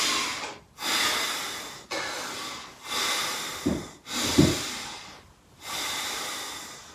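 A man breathing hard from exertion, with about one loud breath a second and short gaps between. Two of the breaths are voiced, about halfway through.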